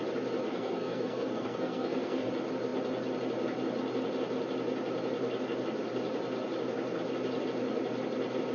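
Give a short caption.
Metal lathe switched on and running steadily, taking a boring cut inside a gear's bore with a boring bar.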